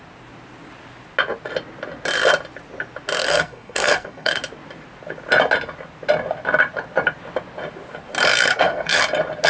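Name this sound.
ratchet wrench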